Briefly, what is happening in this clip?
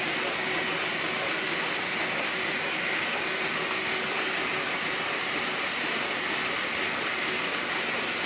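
Heidelberg MOZP offset printing press running: a loud, steady machine noise at an even level, with a faint constant tone underneath.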